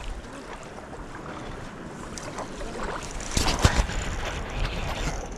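Wind buffeting the microphone as a steady low rumble, with a few sharp knocks of handling noise about three and a half seconds in.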